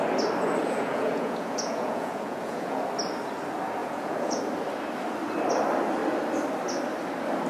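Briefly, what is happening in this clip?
Steady low rumble of city background noise.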